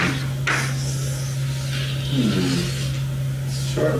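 Chalk on a blackboard: a couple of sharp taps in the first second, then a longer scrape of chalk drawing lines, over a steady low room hum.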